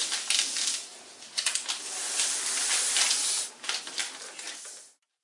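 A pen scratching across paper as a pattern line is drawn: a few short strokes, then one longer stroke of about two seconds and another short one. The sound then cuts off to silence near the end.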